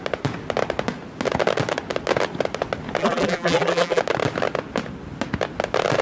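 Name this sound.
fireworks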